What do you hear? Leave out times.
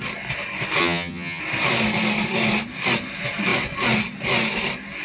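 Countertop blender crushing ice for a slushie, chunks knocking against the jar as the tamper pushes them down, the motor's pitch dipping under load and recovering.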